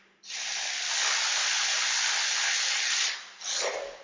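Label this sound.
electric ratchet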